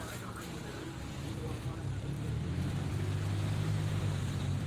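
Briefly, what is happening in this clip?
A motor vehicle passing close by on the street.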